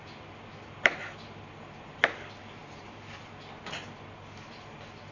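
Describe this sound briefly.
A few sharp taps and knocks on a cutting board as cherry tomatoes are handled and cut.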